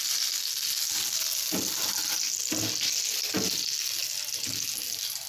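Hot oil sizzling in a pan as whole dried red chillies, turmeric and red chilli powder fry for a tadka (tempering). A wooden spatula scrapes through the pan about once a second. The sizzle fades toward the end.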